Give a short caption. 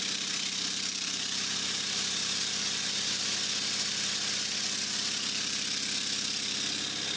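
Single-cylinder 8 hp gas engine converted to run on steam, running and driving an induction motor, with its exhaust steam blowing off in a loud, steady hiss. A steady high whine sits over the hiss.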